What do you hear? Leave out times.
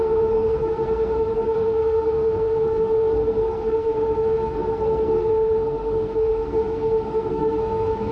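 Taichung MRT Green Line train running at a steady speed: a constant, unchanging motor and gear whine over the rumble of the wheels on the track.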